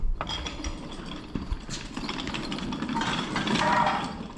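Metal clanking and rattling from a hydraulic jack being handled and moved out from under the car, with a few sharp knocks and a busier rattle about three seconds in.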